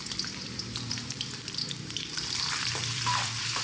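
Julienned ginger sizzling and crackling in hot ghee in a steel karahi, stirred with a metal spoon.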